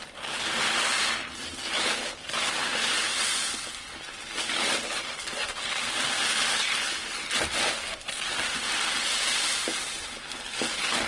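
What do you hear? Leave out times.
Yellow car wash sponges soaked in soapy water, squeezed and pressed by hand in a tub of foam.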